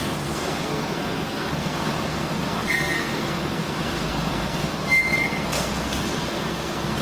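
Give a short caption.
Overhead bridge crane running in a steel coil bay, a steady rumble while it travels with a hanging steel coil.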